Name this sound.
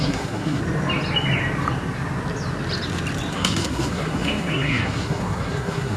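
animal call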